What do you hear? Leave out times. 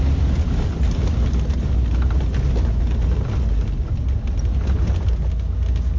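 1988 Suzuki SJ413 Samurai driving off-road on a gravel mountain track: a steady low engine and drivetrain rumble, with frequent small clicks and rattles.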